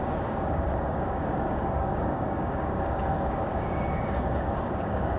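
E233 series electric train standing at a station, its onboard equipment giving a steady hum with a faint steady tone.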